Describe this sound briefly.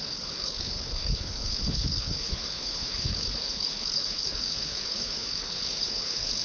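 Steady high-pitched insect chorus.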